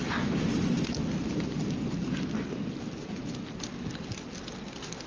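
Small wood fire crackling, with scattered sharp pops over a low steady rushing noise that slowly fades.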